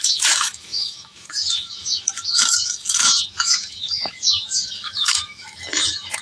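Someone eating a crisp fried puri with chole: soft crunching and crackling chews, with light clinks from a steel bowl.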